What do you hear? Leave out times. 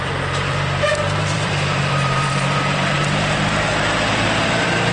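Log truck's diesel engine running steadily, its pitch stepping up and down several times as engine speed changes.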